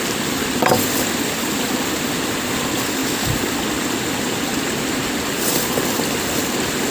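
Steady hissing outdoor background noise, with one sharp knock about half a second in.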